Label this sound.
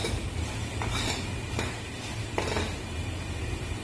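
cooking pot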